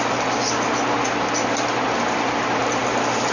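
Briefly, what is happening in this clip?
Scissors snipping through long faux fur: about half a dozen short, crisp snips at irregular intervals, over a faint steady hum.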